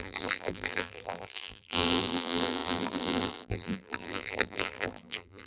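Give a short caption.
Close-miked eating: crunchy bites and chewing of fried dumplings, with longer rushes of noise as spicy ramen noodles are slurped.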